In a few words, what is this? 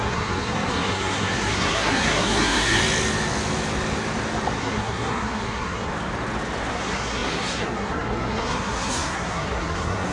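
jet engine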